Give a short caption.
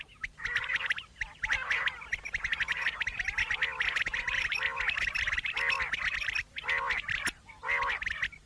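Quails calling: a dense run of quick, repeated chattering calls.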